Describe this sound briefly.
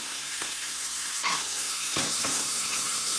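Raw chicken pieces slid off a plate into a hot pot of oil and onions.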